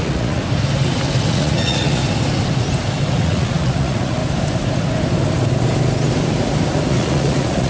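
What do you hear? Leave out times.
A steady, low rumble of outdoor background noise.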